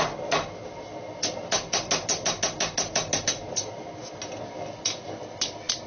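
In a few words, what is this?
hammer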